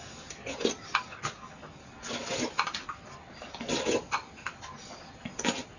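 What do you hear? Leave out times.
Chopsticks tapping and clinking against a small glass bowl and plates as sauce is stirred and pancake wrappers are filled, in many irregular light clicks.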